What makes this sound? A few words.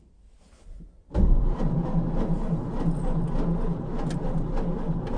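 engine starter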